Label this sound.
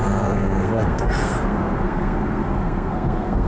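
car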